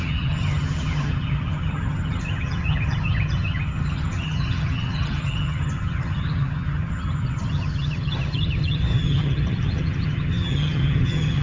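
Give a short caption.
Birds singing and chirping in short, repeated phrases over a steady low rumble.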